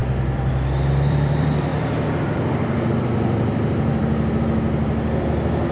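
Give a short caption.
Peterbilt cabover truck's Caterpillar 3406B diesel engine running steadily.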